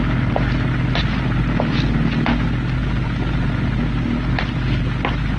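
Footsteps on pavement, a series of single taps at walking pace, over a steady low hum.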